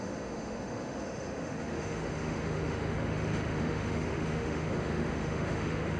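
Steady vehicle or machinery noise. A low steady hum comes in about one and a half seconds in and the sound grows a little louder.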